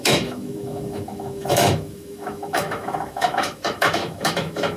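Hard plastic clicks and knocks from a toy dollhouse's elevator being handled: two louder clatters in the first two seconds, then a run of small quick clicks.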